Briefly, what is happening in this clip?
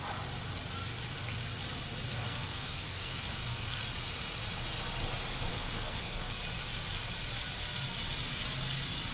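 Oil sizzling in a nonstick frying pan.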